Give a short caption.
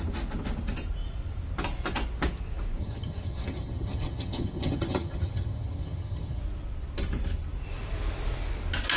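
Small scattered clicks and taps of screws being undone and a TV's casing being handled.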